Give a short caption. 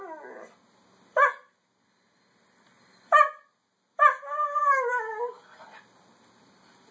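Brindle dog 'talking' back in complaint.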